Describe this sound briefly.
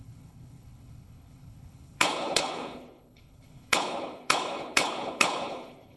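.22 Walther GSP target pistol shots heard from near the target.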